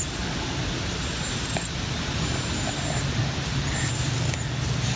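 Outdoor ambience dominated by a steady low motor drone, with a few short, faint high chirps over it.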